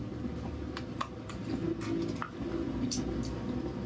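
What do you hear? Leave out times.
Close-miked eating sounds: wet chewing and mouth noises with scattered clicks and taps of a metal spoon against a clear plastic dessert box, over a steady hum.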